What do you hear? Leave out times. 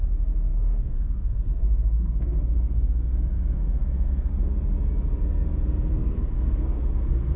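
Suzuki Jimny's engine and road noise heard inside the cabin while driving, a steady low rumble.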